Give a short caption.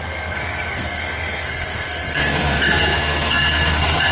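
BNSF diesel locomotive running as it moves past, its engine drone joined by a few clanks.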